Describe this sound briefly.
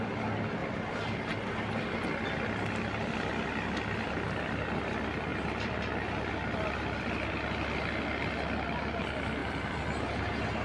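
Railway locomotive running as it moves slowly past at close range: a steady low hum over a constant dense noise, holding the same level throughout.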